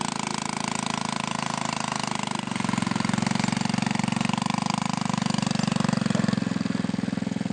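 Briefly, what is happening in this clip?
Small youth ATV engine running as the quad is ridden around, its note stepping up and down with the throttle. It is loudest in the first part and fades for a while as the quad moves farther off.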